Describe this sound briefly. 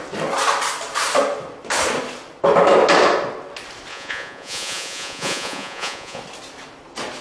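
Drywall taping knife scraping and wiping joint compound along a wall seam in a rapid series of short strokes.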